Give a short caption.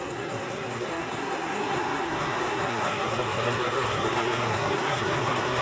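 Ambience of insects chirping in a fast, even pulse over a steady hiss, slowly growing louder as a car draws up.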